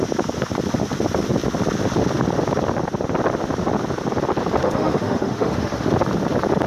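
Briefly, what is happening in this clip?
Wind buffeting a phone's microphone from a moving vehicle: a loud, gusting rush that rises and falls without a break.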